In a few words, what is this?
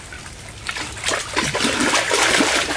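water splashing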